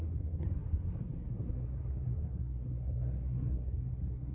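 Steady low rumble of a diesel passenger train running along the line, heard inside the carriage. A steady low hum firms up about two seconds in, with one faint click about half a second in.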